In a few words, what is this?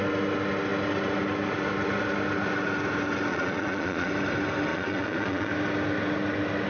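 hum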